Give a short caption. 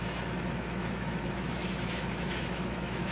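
Steady background hum and hiss.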